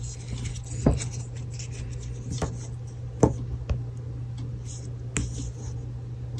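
Soft handling noise from a small SanDisk iXpand Go flash drive: about five faint clicks and taps, spread out, as it is turned in the fingers and laid on a desk. A faint steady low hum runs underneath.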